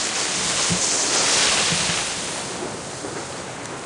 several people passed by me on skis and snowboards 14 march 2023